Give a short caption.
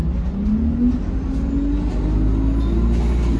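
Bus engine heard from inside the passenger saloon.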